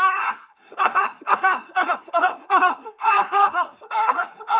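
A man laughing hard and loud, a fast run of high-pitched "ha" bursts at about three a second with a few short catches of breath between runs.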